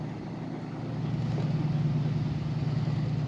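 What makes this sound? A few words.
boat engine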